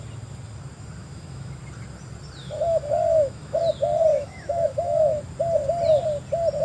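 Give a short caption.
Spotted dove cooing.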